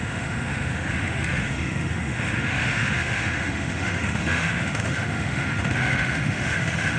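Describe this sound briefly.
Cars driving past one after another: engines running and tyre noise rising and falling as each passes.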